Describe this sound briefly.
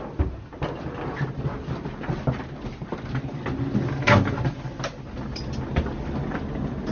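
Luggage being handled in a small room: suitcases wheeled in across a wooden floor.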